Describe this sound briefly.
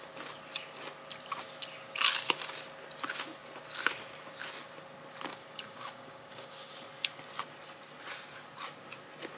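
Close-miked eating of spicy seafood papaya salad.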